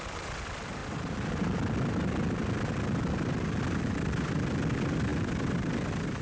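Steady engine noise of the aircraft filming from above, a low, even drone with no speech. It grows louder about a second in and eases off near the end.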